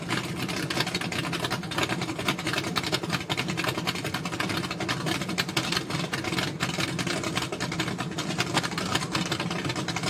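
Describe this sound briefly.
Boat engine idling steadily.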